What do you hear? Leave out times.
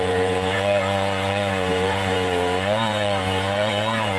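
Two-stroke chainsaw cutting into the trunk of a large rain tree.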